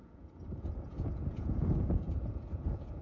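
A gust of storm wind buffeting the microphone, a low rushing noise that builds about half a second in, peaks near the middle and eases off, with faint light ticks over it.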